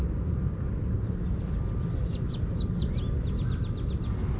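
A small bird sings a quick run of about a dozen short, high chirps, roughly six a second, starting about two seconds in, over a steady low rumble.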